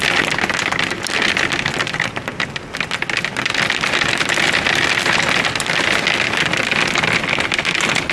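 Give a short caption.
Hail and heavy rain hitting a window pane, heard from inside the room: a dense, continuous pattering of many small impacts on the glass that eases briefly a few times.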